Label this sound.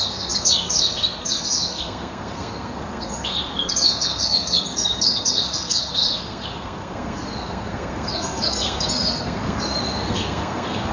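bird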